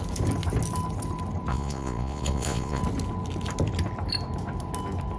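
Handling noise of super 8 film being worked off a plastic cartridge core: scattered light clicks and rustles of the film strip and plastic, with one sharper click about two and a half seconds in, over a low steady hum.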